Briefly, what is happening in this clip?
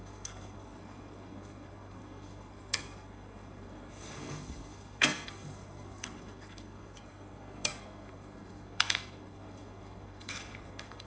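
Metal kitchen utensils clinking and scraping against a glass bowl as a chicken filling is spread and sauce is spooned over it: about six separate clinks.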